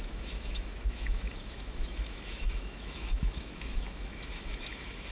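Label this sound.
camera handling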